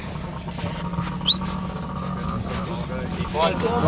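Dirt bike engines idling in the background, a steady low hum, with one short high rising squeak about one and a half seconds in.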